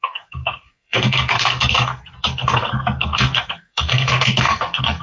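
Typing on a computer keyboard: a few scattered keystrokes, then a fast steady run of keys from about half a second in, with a short break about two-thirds of the way through.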